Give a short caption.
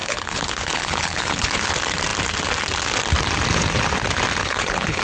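Rain pattering on a tent's flysheet, heard from inside the Eurohike Ribble 2 tent: a dense, steady patter of drops.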